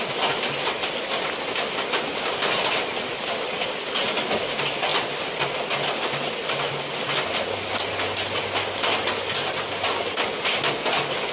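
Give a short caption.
Steady rain falling on a clay-tiled roof and the ground, with many separate drops and drips ticking. A dove coos at times over the rain.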